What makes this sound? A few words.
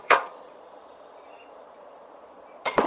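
crossbow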